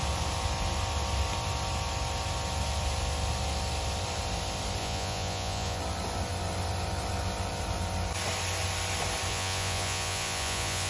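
A misting irrigation system runs steadily: a pump hums with a few steady tones while water sprays as a fine mist through four-way nozzles, making an even hiss. The hiss turns brighter about eight seconds in.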